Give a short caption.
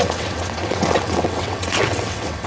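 Handbags being handled close to the microphone.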